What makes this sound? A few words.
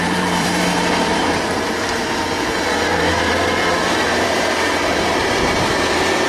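combine harvester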